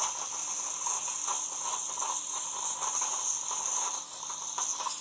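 Bosch Tassimo pod machine hissing as it lets off steam just after brewing a hot chocolate, with a faint crackle under the hiss; the hiss weakens about four and a half seconds in.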